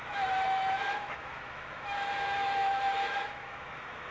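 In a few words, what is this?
whistle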